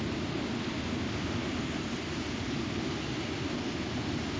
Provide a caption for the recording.
The sound of a beach in Noirmoutier in September 2022. Recorded by me on a Tascam DR-05.